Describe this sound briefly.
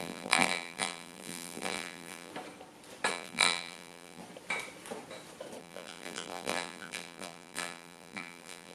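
Irregular clinks and clatters of small hard objects being handled and set down.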